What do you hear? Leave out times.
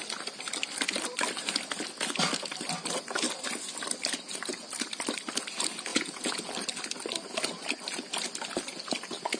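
Pigs eating wet slop from a trough: a dense, irregular run of wet slurping, smacking and splashing clicks.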